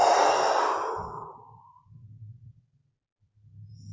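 A woman's long, forceful exhale through pursed lips, a breathy blowing sound that starts loud and fades out over about two seconds, done as a breathing exercise to blow tension out of the stomach.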